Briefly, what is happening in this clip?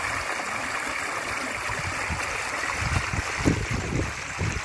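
Small shallow stream running over stones, a steady rushing trickle of water.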